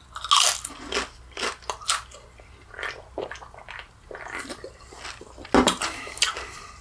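Tortilla chip bitten with a loud crunch about half a second in, followed by crunchy chewing. Near the end, a single sharp knock as an aluminium soda can is set down on the table.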